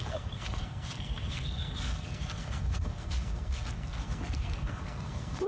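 Footsteps on grass with irregular soft knocks, over a steady low rumble of wind on the microphone; a faint high chirping is heard twice in the first half.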